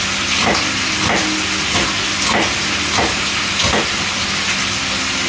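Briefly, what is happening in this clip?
Knife chopping red chilies on a cutting board.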